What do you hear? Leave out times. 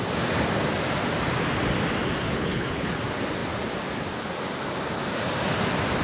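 Small Aegean waves breaking and washing up a sandy beach.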